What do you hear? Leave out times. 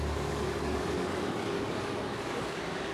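Wet city street in the rain: steady hiss of rain and tyres on wet pavement.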